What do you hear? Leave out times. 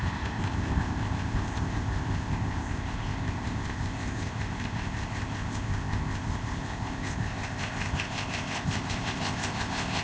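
Indian-built ALCO diesel-electric locomotive running at low power as it rolls slowly toward the listener, its engine's steady low hum getting louder and fuller as it draws near.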